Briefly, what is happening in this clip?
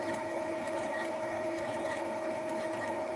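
Thiel Duplex 158 milling machine running steadily with a Wohlhaupter UPA5 facing head taking a facing cut on a plastic housing: a constant whine of the drive.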